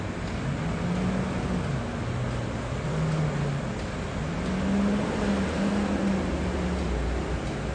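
Busy city street traffic. Passing vehicle engines rise and fall in pitch, and a heavy low rumble builds near the end.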